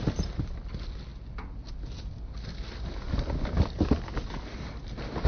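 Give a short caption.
Someone rummaging through trash in a dumpster: irregular knocks, clunks and rustles as bags and items are moved about, with a steady low rumble underneath.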